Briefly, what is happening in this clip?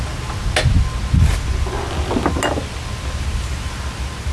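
A few scattered sharp metal clicks and taps from hand work on a small lawnmower engine.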